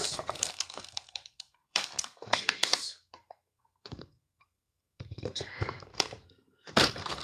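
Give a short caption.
Hard plastic being handled close to the microphone: irregular clusters of sharp clicks, cracks and knocks.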